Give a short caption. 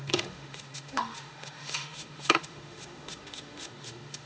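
Knife shaving thin strips of vegetable into a stainless-steel colander: a run of quick, light cutting clicks with a few louder clinks, over a low steady hum.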